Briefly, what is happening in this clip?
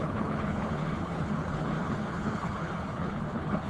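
Sport motorcycle riding at a steady speed, heard from the on-board camera: a steady engine hum under wind rushing over the microphone.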